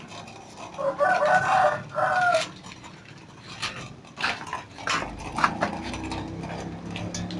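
A chicken calls once, about half a second in, for roughly a second and a half, amid scattered light clicks and knocks.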